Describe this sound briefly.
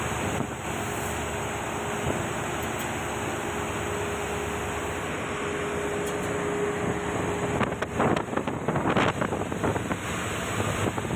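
Passenger ferry under way: the steady drone of the ship's engines, with wind buffeting the microphone and the rush of water along the hull.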